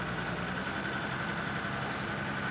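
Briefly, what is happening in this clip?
Truck's diesel engine running steadily at low revs while the truck creeps its front wheel onto a tyre laid flat, pressing the tyre's bead off the rim. A steady high whine sits above the engine note.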